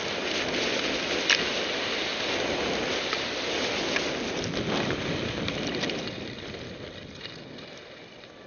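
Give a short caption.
Skis scraping and hissing over packed snow on a fast descent, with wind rushing over the camera's microphone.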